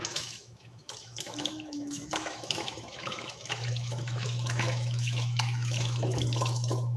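Kitchen sink tap running while dishes are washed by hand, with clinks and clatters of plates; the water shuts off near the end. A steady low hum starts about three and a half seconds in and stays on.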